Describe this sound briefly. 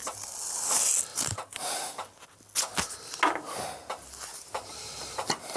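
Scattered light clicks and taps with faint rustling: handling noise around a drum kit.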